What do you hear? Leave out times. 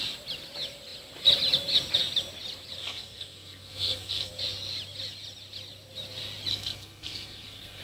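Many small birds chirping and chattering.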